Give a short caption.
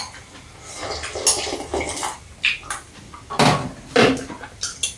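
Metal spoons and chopsticks clinking against ceramic bowls during a meal of ramyeon, in many short, ringing clinks, with a few longer noisy stretches of eating and sipping broth from the bowls.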